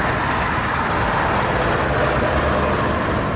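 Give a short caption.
Steady rushing hiss over a low hum: fuel flowing from a pump nozzle into a car's tank, with the dispenser's pump motor running.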